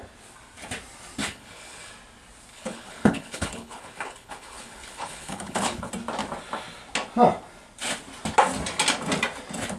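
Scattered metallic clicks, clanks and knocks of hand tools and parts being handled against a motorcycle frame, with a few louder knocks spread through.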